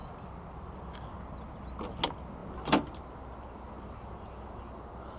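Two sharp clicks, a little under a second apart, as the side entry door of a 1978 GMC motorhome is unlatched and pulled open, over a steady low background rumble.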